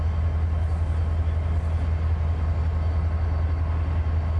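CN diesel-electric locomotive idling, a steady low engine drone.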